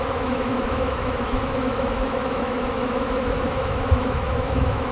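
Honeybee swarm in flight, a steady buzzing hum of many bees in the air as the swarm begins to settle onto a frame held up for it.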